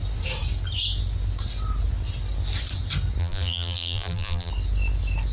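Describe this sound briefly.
Puppy lapping liquid from a plastic bowl.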